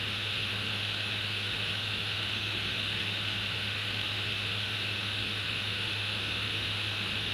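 Steady hiss with a low electrical hum, the constant noise of a nest camera's microphone feed, with no distinct event.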